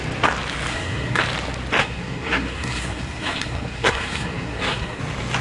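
Footsteps on a gritty paved road: a series of soft, irregular steps about every half second to a second, the sharpest about two and four seconds in.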